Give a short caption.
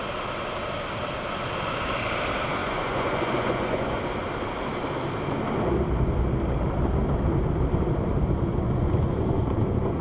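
Automatic tunnel car wash heard from inside the car: water spray and brushes and cloth strips scrubbing over the windshield and body, a loud steady rushing and churning.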